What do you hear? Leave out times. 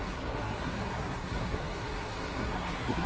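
Semi-truck diesel engine idling steadily.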